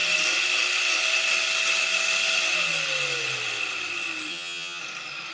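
Angle grinder clamped in a vise running free with no load, a steady whine; about three seconds in it is switched off and winds down, its pitch falling and the sound fading.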